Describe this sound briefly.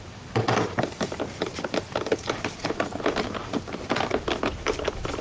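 Hand screwdriver driving screws into the plastic heater-core housing of a Chevrolet Silverado HVAC box.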